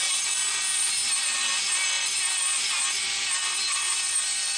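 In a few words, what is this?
circular saw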